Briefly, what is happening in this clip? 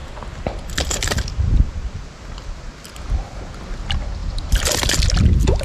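A small largemouth bass splashing and thrashing at the water's surface while hanging on the line and being handled, in several short bursts.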